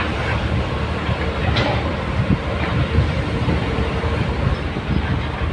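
Kobelco hydraulic excavator's diesel engine running under load while its bucket digs into rocky soil, with irregular knocks and clatter of stones on the steel bucket and tracks.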